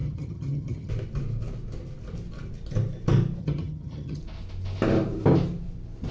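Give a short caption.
Screwdriver work on a plastic laser toner cartridge: the screws holding the cartridge blade are undone, with scattered clicks, scrapes and knocks of the tool and the plastic housing. A few louder knocks come through.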